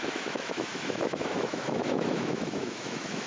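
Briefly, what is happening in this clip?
Wind buffeting the microphone.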